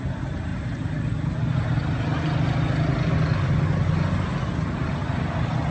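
A motor engine running with a steady low hum that grows louder about one and a half seconds in and eases off a few seconds later.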